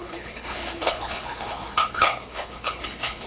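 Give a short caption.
Metal utensil scraping and clinking against a can of condensed cream of chicken soup and a foil pan as the thick soup is worked out of the can, in irregular scrapes and clicks.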